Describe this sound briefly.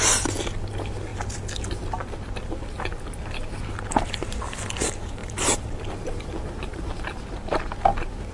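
Biting and chewing of sauce-glazed pork ribs.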